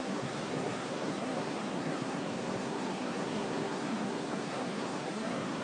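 Inglis Falls and the rapids of the Sydenham River below it, an unbroken steady rush of falling water.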